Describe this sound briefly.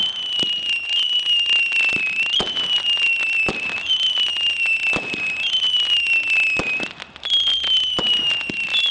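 A consumer firework barrage fires a run of whistling shots.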